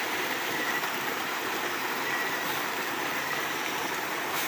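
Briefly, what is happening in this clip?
Water rushing and churning steadily as it pours over a small cascade into a river pool, an even, continuous noise.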